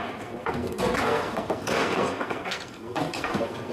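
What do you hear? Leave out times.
Garlando foosball table in play: irregular sharp knocks and clacks as the ball is struck by the plastic men and bangs off the table walls, and rods knock against their stops.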